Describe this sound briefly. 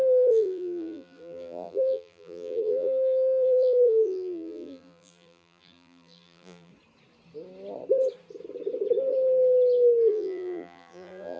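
Caged puter dove (ringneck dove) cooing.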